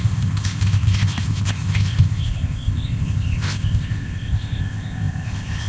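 Open wood fire crackling, with a few sharp pops spread through, over a steady low rumble of outdoor ambience.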